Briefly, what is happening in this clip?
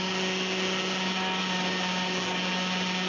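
Steady electric hum with many overtones from the small RC wing's electric motors, heard through the onboard micro camera's microphone during level flight.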